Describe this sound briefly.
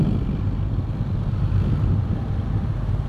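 Steady wind rush buffeting the phone's microphone on a moving motorcycle, over the motorcycle's running and road noise.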